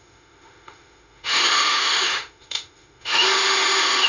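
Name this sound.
cordless drill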